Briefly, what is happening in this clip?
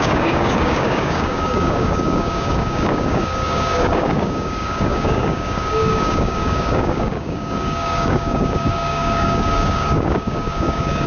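Tour boat under way at speed: a steady engine drone with wind buffeting the microphone and wake water rushing along the hull.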